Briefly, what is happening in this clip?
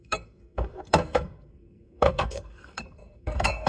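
Bottles and plastic-wrapped packs being set down on plastic fridge shelves and into clear plastic bins, making irregular knocks, clinks and crinkles of packaging.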